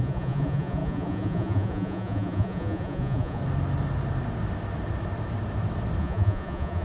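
Road and engine noise inside a moving car's cabin: a steady rush of tyre noise under a low engine hum that shifts slightly in pitch.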